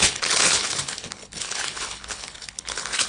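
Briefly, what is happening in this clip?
Thin plastic bags of diamond-painting drills crinkling irregularly as they are handled and unfolded, with a few louder crackles.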